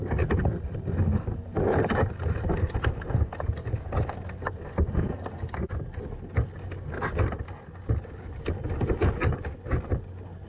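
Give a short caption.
Underwater sound heard by a camera inside a crab pot: a rough, churning wash of water, with frequent irregular clicks and knocks from Dungeness crabs and the pot's wire mesh moving against the camera.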